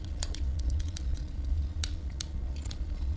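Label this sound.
burning paper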